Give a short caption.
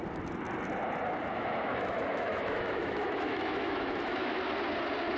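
Jet noise from a formation of seven Aero L-39 Albatros trainers, each powered by a single turbofan, flying past.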